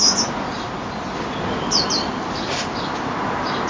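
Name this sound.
bird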